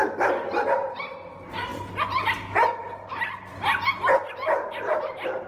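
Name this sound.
dogs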